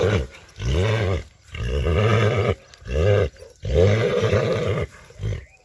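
A sexually aroused stallion giving a run of loud, deep, rumbling grunting calls, roughly one a second, each rising and then falling in pitch.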